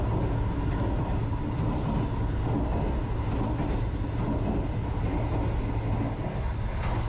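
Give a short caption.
Green Line express CRRC passenger coaches running at speed: a steady rumble of wheels on rail with a regular clickety-clack beat.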